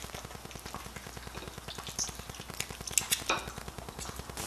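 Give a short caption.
Small dog eating chicken-breast sausage pieces from a plate.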